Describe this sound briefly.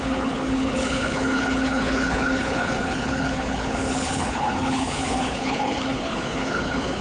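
TTC T1 subway trains moving through the station: a steady hum with whining tones that slowly slide up and down as the cars run along the rails.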